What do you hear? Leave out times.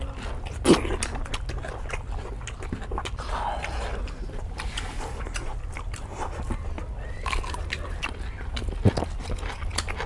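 Close-up eating sounds of people eating roast pork leg and raw vegetables with their hands: chewing and lip smacking, with many sharp, wet clicks scattered throughout.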